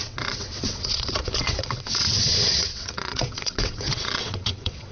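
Plastic Transformers Voyager-class Megatron figure being handled and transformed: its joints and panels give irregular clicks and rattles as parts are moved and pushed into place. There is a louder rubbing rush a little over two seconds in.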